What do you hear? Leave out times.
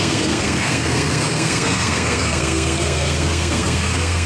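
Road traffic.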